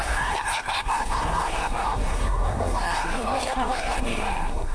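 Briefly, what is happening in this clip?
Many passengers chattering at once inside a bus, over the low, steady rumble of the bus's engine.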